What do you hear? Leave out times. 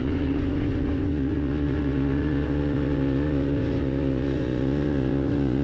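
Pit bike's small single-cylinder engine running hard under throttle, heard close up from on board.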